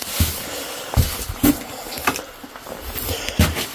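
About five dull thumps and knocks at uneven intervals: someone stepping and moving things about on the wooden floor of a barn.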